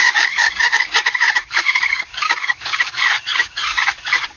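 Pneumatic die grinder cutting a groove through the old plastic wear ring inside a Sea-Doo 140 mm jet pump housing, to split and release the ring. A high whine is broken into quick scraping strokes as the burr is worked back and forth, and it cuts off near the end.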